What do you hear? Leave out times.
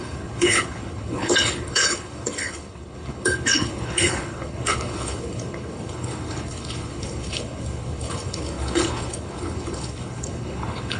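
Eating spaghetti at close range: a metal fork and spoon clicking and scraping against the plate, with chewing in between. The clicks come scattered and irregular.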